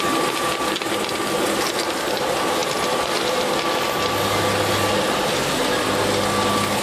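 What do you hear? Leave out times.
Cement block-making line machinery running, with the pan mixer and belt conveyor motors giving a steady whine over a continuous mechanical clatter.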